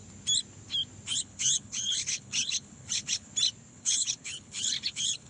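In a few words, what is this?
nestling bird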